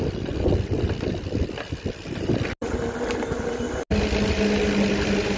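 Electric mountain bike rolling over a dirt track: tyres and frame rumbling and rattling over bumps, cut off abruptly twice. After the second break a steady motor hum runs under the riding noise.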